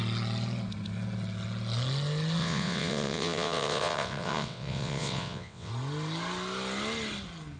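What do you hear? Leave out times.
Jeep Cherokee's engine revving hard under load as it climbs a steep, loose hill. The revs rise and fall.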